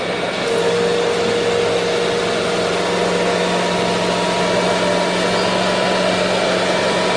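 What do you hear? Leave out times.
Heavy-haul rig moving a load on a Scheuerle modular trailer at crawling speed.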